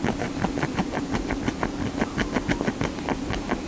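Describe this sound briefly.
Bamboo ear pick scratching right against a wired earphone used as the microphone.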